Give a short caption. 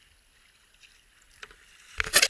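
Kayak gliding through foamy river rapids, with a soft rush of water and light paddle drips and splashes.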